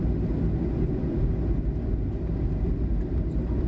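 Cabin noise of a Boeing 737-800 taxiing: a steady low rumble from its CFM56 engines at taxi power and the wheels rolling on the taxiway, heard from inside the cabin.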